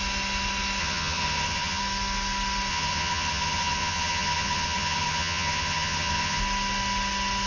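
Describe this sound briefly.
Small 12-volt cooling fan switching on.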